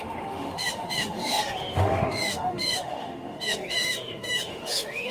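Caged parrots chirping: short shrill chirps repeated about three times a second over a low background murmur, with a single low thump about one and a half seconds in.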